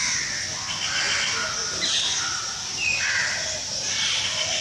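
Crows cawing in the surrounding trees: several short calls, about a second apart, over a steady outdoor background hiss.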